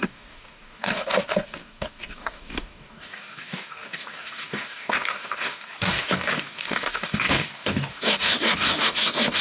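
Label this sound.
hand saw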